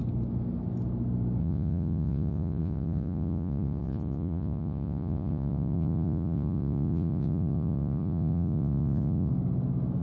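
A steady, low engine hum whose pitch shifts about halfway through. Over it are faint, scattered clicks from a cat crunching dry kibble.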